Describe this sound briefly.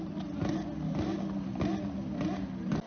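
Motorcycle engines with oversized open exhausts revved hard in quick repeated blips, several at once, with sharp pops from the pipes.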